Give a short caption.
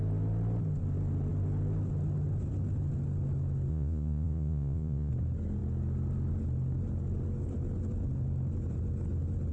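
Yamaha MT-07's parallel-twin engine pulling the bike along, heard from the rider's seat.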